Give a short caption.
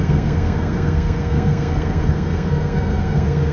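Cabin noise of a Boeing 787-9 rolling along the ground after landing: a steady low rumble from the wheels and the idling Rolls-Royce engines, with a steady hum over it.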